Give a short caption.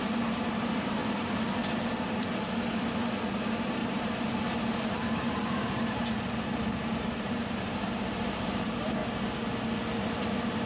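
Steady low hum and rush of a street-food stall.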